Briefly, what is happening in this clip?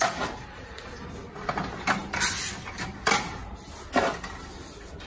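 Clear plastic seed trays clicking and rattling against the wire fronts of canary cages as they are lifted off and hooked back on, in scattered sharp knocks with quieter handling noise between.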